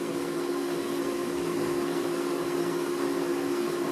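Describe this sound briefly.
Saltwater aquarium's water pump running with a steady hum, over an even hiss of circulating water.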